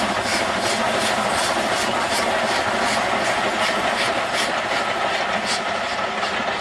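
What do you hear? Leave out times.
Two steam locomotives double-heading a passenger train, working hard with a quick, even beat of exhaust chuffs.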